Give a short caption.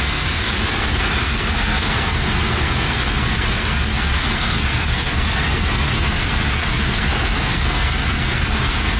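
Heavy rain falling steadily, with a constant low rumble underneath and scattered sharp clicks of single drops striking.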